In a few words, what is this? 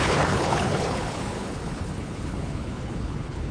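ocean waves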